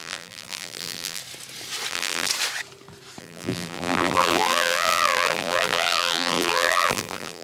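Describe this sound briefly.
Rustling of clothing and tent fabric while shoes are pulled on inside a tent.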